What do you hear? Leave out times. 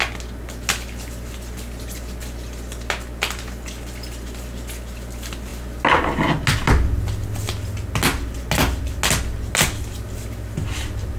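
Hard plastic card holders being handled and set down on a table: scattered sharp clicks and clacks.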